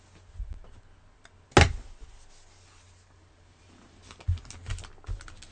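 A handful of separate clicks and knocks from computer keyboard and mouse use, the loudest a sharp knock about one and a half seconds in, over a low steady electrical hum.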